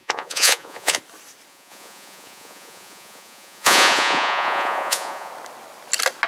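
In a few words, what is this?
rifle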